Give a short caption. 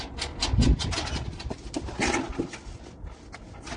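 Gas grill being put together by hand: a continuous run of quick scraping and clicking as parts are handled and fastened, with a few louder knocks.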